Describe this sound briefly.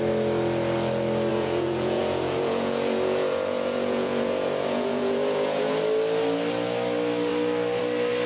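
Pickup truck engine run at full throttle while dragging a weight-transfer sled. Its note holds high and steady.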